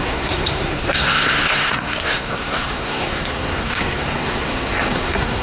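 Sloth bear feeding on termites at the ground: one short breathy noise lasting about a second, a second in, over a faint quiet background with a few scattered small clicks.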